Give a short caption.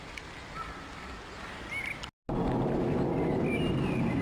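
Outdoor ambience with small birds chirping now and then.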